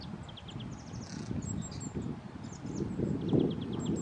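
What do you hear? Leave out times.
Treecreeper giving high, thin calls.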